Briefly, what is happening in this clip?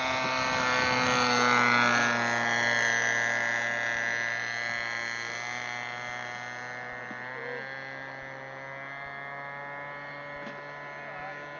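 Radio-controlled scale Stuka model airplane's engine and propeller droning steadily in flight.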